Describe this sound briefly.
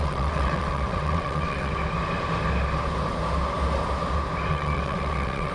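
Gotway MSP electric unicycle riding at steady speed: a constant high whine from its hub motor sits over a low rumble of wind buffeting the microphone and tyre noise on the road.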